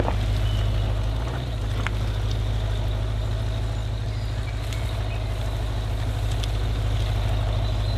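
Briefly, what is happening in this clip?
Large SUV driving slowly along a muddy, rutted lane, heard from outside the open window: a steady low engine and tyre rumble with scattered short crackles and knocks from the tyres on mud and twigs.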